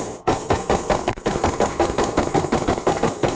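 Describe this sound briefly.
Gunfire from AR-15-style rifles.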